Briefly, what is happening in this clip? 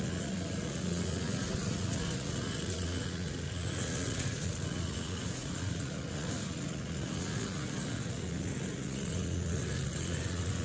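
Small gas engine of a string trimmer running steadily, its pitch easing off and picking up again as the throttle changes.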